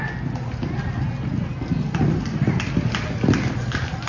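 A horse galloping on soft arena dirt, running flat out on the home stretch of a barrel race. The hoofbeats come in an uneven drumming that grows a little louder as the horse nears, with one loud hoof strike near the end.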